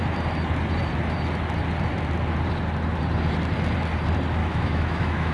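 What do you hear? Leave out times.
Steady road and engine noise of a car driving at speed, heard from inside the moving car: an even rush of tyre and wind noise over a low, steady drone.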